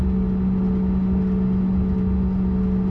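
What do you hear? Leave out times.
Cabin drone of a CRJ-200 regional jet taxiing, with its rear-mounted GE CF34 turbofans at low taxi power giving a steady, loud hum.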